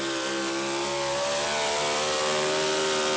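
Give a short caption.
Modified four-wheel-drive pulling truck's engine running hard while hauling the sled.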